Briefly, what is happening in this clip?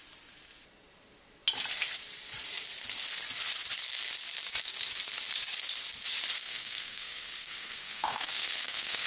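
Chicken pieces sizzling in hot oil in a wok. The sizzle dies down.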